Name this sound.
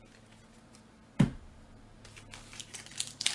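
foil wrapper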